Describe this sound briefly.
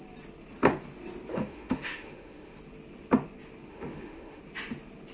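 A hand mixing dry seasoned flour in a glass mixing bowl.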